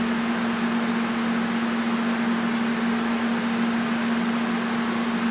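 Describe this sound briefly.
A steady electrical hum at one constant pitch over a noisy hiss.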